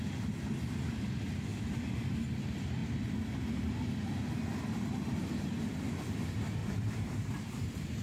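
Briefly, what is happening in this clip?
Long freight train of open-top gondola cars rolling past close by: a steady, continuous rumble of steel wheels on the rails.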